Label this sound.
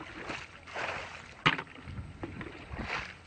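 water splashing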